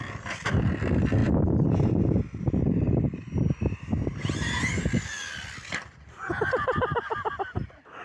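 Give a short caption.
Electric RC truggy with a Castle 5800 kV brushless motor on 3S, the motor whining up and down in pitch as the truck accelerates and slows over a dense rumble of running noise.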